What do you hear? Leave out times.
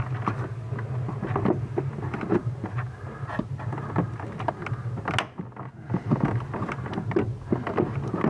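Plastic heater case cover being worked into place under a car's dash, with irregular rubbing, rustling and sharp plastic clicks and knocks as the cover and wiring harness are handled.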